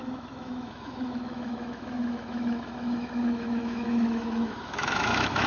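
Tractor engine running steadily with a pulsing hum. About five seconds in, the hum drops away and a loud rushing noise takes over for about a second.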